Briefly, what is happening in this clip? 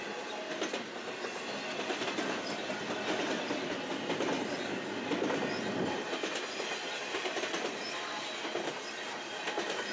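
Double-stack intermodal container well cars rolling past close by, their steel wheels clattering over the rail joints with some high wheel squeal.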